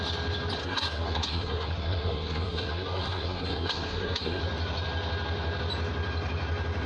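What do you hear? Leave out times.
Bangladesh Railway passenger coaches rolling past as the Bijoy Express enters the station, the wheels clicking over the rail joints over a steady rumble, with a thin steady whine underneath.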